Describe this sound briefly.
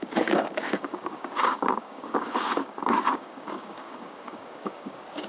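Knife slicing baby carrots on a plastic cutting board: an irregular run of sharp chops and crunches.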